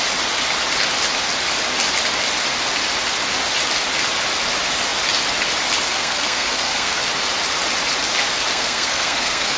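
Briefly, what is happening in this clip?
Steady rain falling on wet stone paving: a continuous even hiss with scattered drop ticks.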